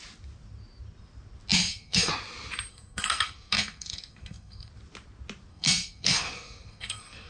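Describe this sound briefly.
Socket wrench ratcheting on the cylinder head stud nuts.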